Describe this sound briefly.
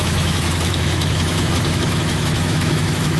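1966 Ford F100's engine running steadily on choke shortly after a cold start.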